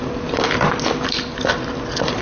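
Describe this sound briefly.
Close-miked chewing of crunchy shredded green papaya salad (som tam).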